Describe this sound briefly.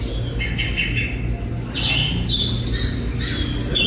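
Recorded birds chirping and tweeting, played through a television's speakers: a steady string of short chirps and calls.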